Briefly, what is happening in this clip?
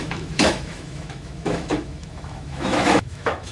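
A kitchen cabinet drawer being pulled out and handled on its metal runners.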